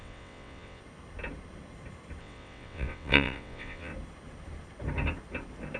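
Irregular clicks and knocks from a wire crab trap on the seabed, heard underwater through a GoPro housing, over a low steady rumble. The loudest knock comes about halfway through, with a small cluster shortly after.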